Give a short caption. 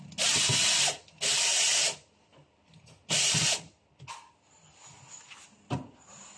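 Cordless drill driving a screw into the shoe cabinet's panel in three short bursts.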